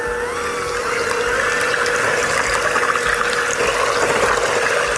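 KitchenAid electric hand mixer running at a steady hum, its wire beaters whisking a thin, runny batter of eggs, oil, buttermilk and maple syrup in a glass bowl with a wet sloshing noise. The motor's pitch wavers for the first second or so as the beaters bite into the liquid, then holds steady.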